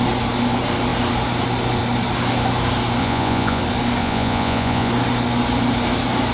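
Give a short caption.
Electric potter's wheel running at steady speed, a constant hum with a faint high whine, while wet clay is centered on the spinning wheel head under both hands.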